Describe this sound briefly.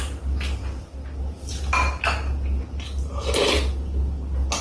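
Spoon and chopsticks clinking and scraping on ceramic bowls and plates at a meal, in scattered small clicks with a few louder moments, over a low steady hum.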